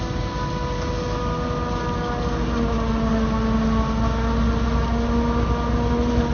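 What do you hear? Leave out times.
Self-propelled forage harvester and a truck's diesel engine running in a silage-corn harvest.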